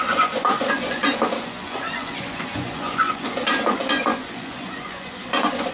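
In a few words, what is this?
frying pan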